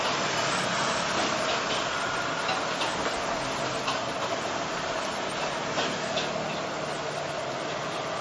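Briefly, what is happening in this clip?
Gas wok burner running on full flame with fire flaring into the wok, a steady rushing noise mixed with the sizzle of frying food. A few light clinks of the ladle against the wok.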